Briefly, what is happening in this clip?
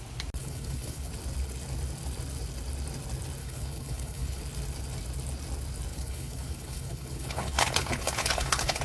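Ramyeon broth at a rolling boil in a stainless steel pot on a gas stove: steady bubbling with a low rumble.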